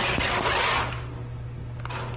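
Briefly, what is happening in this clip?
Toy electric RC monster truck driven in short bursts over a tile floor.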